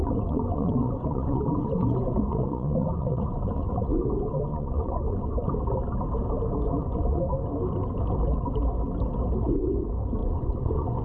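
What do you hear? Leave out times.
Underwater sound in a swimming pool as picked up by a submerged camera: a steady, muffled rumble with a few held tones running through it.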